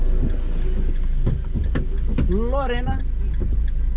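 Stationary car idling, heard from inside the cabin as a steady low rumble. Two sharp clicks about two seconds in, then a brief wordless vocal sound that rises and falls in pitch near three seconds.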